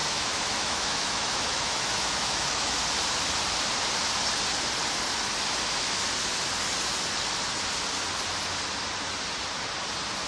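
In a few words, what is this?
rain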